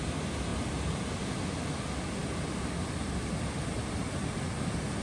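Waterfall: a steady rush of falling water, cutting off suddenly at the end.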